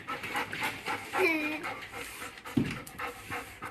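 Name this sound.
dog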